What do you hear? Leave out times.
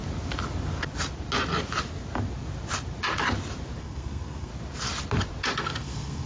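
Cloud slime being stretched, folded and pressed by hand.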